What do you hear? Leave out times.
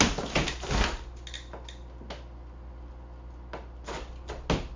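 Window-seat frame cracking, creaking and knocking as it is pulled out of the wall by a bucket truck's hook.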